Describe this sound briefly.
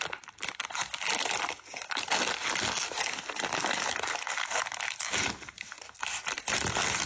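Magnum ice cream bar's metallised plastic wrapper crinkling and tearing as it is pulled open and peeled off.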